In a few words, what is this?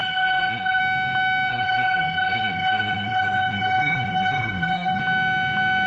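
level-crossing siren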